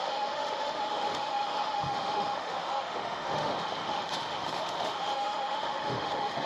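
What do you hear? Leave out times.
The small electric motor and gearbox of a 1/24-scale SCX24 mini rock crawler whining steadily as it climbs, with a few light clicks and rattles of the tires and chassis on the rock course.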